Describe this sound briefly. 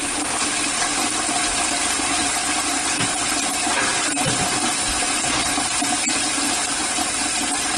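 Kitchen faucet running a steady stream of water into a stainless steel pot of dry lima beans and ham hock, filling it.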